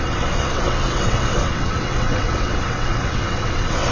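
Steady, even hiss: the recording's background noise, with no distinct strokes or clicks.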